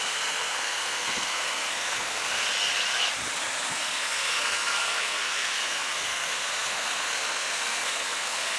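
A steady rushing hiss, with a thin high whine that drops out a few times, from the twin electric motors of a 12-inch mini RC speedboat running across a stream.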